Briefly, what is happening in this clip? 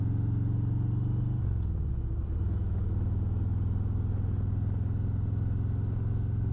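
Harley-Davidson Road Glide Ultra's Milwaukee-Eight V-twin running steadily under way on the road.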